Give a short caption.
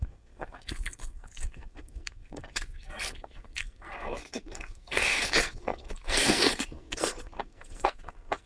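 Close-miked chewing and biting of sauced skewered food.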